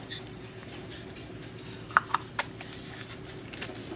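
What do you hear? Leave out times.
Scattered clicks, taps and light rattles of a Garmin T5 GPS dog collar's plastic housing being fitted together and its strap and metal buckle being handled.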